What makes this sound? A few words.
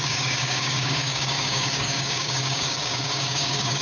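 belt sander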